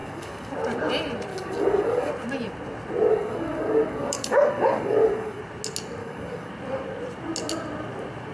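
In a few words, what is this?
clicker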